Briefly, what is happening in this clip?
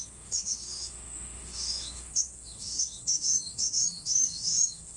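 Many small birds chirping in rapid, short, overlapping calls over a steady high-pitched insect drone.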